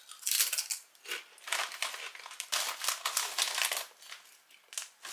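Crunching and chewing a Lay's Wavy potato chip: a run of irregular crisp crunches, several a second.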